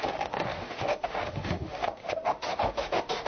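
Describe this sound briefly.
Scissors cutting through a sheet of acrylic-painted smooth white card in a quick, steady run of snips and papery rasps.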